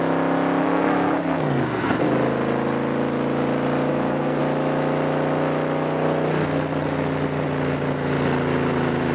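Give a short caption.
Superformance Cobra's 7.0-litre V8 accelerating through the gears, heard on board the open roadster.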